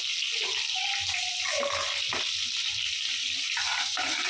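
Cumin seeds sizzling in hot oil and butter in a nonstick kadhai, stirred with a steel spatula, with a few sharp knocks of the spatula against the pan about two seconds in.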